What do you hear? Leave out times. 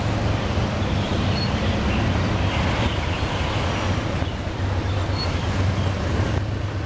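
Steady road and traffic noise heard from inside a car in slow city traffic, with a low engine hum.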